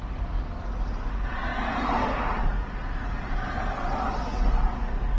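A car driving on city roads: a steady low rumble of engine and tyres with traffic noise that swells twice, about one and a half seconds in and again past the middle.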